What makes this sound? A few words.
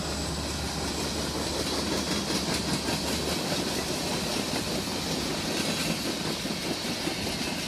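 freight train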